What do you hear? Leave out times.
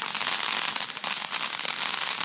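Ground fountain firework hissing faintly.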